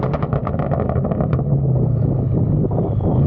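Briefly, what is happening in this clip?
Straight-piped Mercedes CLS 550 twin-turbo V8 with a burble tune, revved in short rising blips.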